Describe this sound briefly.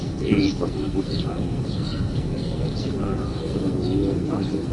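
A steady wash of gentle sea sound on a beach.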